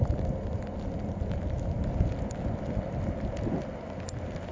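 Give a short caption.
Rain and wind on the microphone.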